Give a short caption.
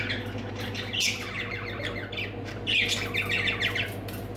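Budgerigars chattering: a quick, continuous run of short squawks and chirps in the cage, over a steady low hum.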